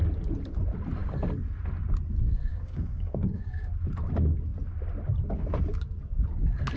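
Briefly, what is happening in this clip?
Wind buffeting the microphone and water slapping against a boat's hull, with scattered short splashes and knocks at irregular moments.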